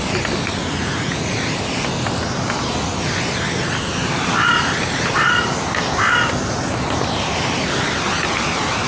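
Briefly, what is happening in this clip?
Pressurised pump sprayer hissing steadily as its wand mists traffic film remover onto a car's wheel and lower bodywork, with a few light clicks.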